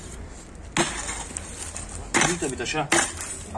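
A pickaxe striking hard ground about four times, roughly a second apart, some blows ending in a short metallic ring as the blade hits buried concrete rubble in the garden soil.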